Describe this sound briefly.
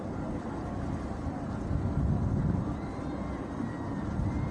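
Motorboat engines running at speed on open water, heavily buffeted by wind on the microphone.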